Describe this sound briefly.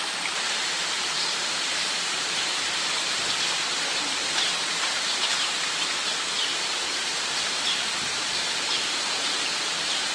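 Steady hiss of water.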